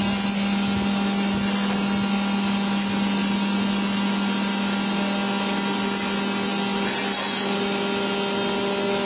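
Electric motor and hydraulic pump of a vertical hydraulic baler running with a steady, loud hum and whine that holds one pitch throughout.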